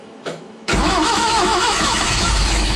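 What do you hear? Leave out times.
A 1970 Datsun 521's L16 inline-four being cranked on its starter after decades unused, trying to fire without settling into a steady run.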